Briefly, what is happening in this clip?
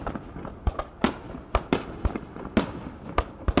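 Fireworks display: aerial shells bursting in an irregular barrage of sharp bangs over a low rumble.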